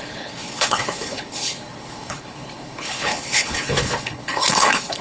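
Handling noise from mains cables and a plug-in power meter being moved about on a silicone bench mat: a few scattered clicks and rustles, with a louder clatter about four and a half seconds in.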